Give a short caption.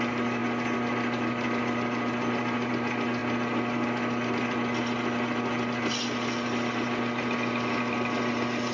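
Metal lathe running under a cut: the steady hum and whine of the motor and belt-and-countershaft drive, with the tool turning a groove into the spinning workpiece.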